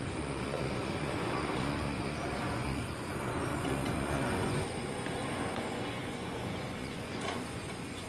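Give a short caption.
Gas stove burner running with a steady low rumble, with a few light clicks.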